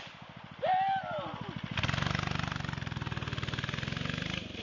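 Small single-cylinder petrol engine of a mini bike idling with a rapid chug, then opened up at about two seconds and running steadily under throttle as the bike pulls away, easing a little near the end. A brief shout comes about a second in.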